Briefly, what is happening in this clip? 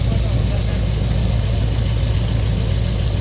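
An engine running steadily at idle.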